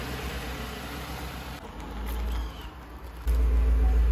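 Chevrolet Silverado pickup truck engine idling, a steady low rumble that comes in loud about three and a half seconds in. Before it there is a quieter rumble with a few light knocks.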